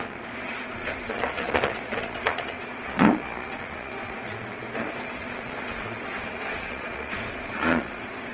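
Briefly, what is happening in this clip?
Kitchen items being handled and set down on a countertop.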